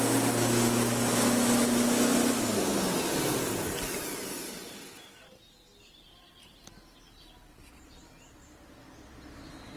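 Gardena PowerMax 32E corded electric lawn mower running steadily, then winding down about three seconds in, its motor and blade whine sliding down in pitch and dying away over the next two seconds or so.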